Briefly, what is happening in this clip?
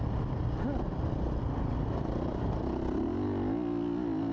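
Motocross dirt bike engine heard from the bike's own onboard camera, revving up and down as the rider works the throttle and gears around the track, with wind rushing over the microphone.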